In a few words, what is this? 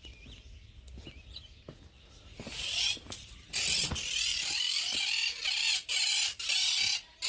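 parakeet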